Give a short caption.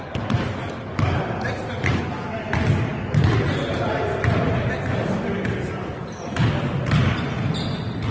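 Basketball game on an indoor court: a basketball bouncing on the floor in irregular thuds, with players' voices calling out.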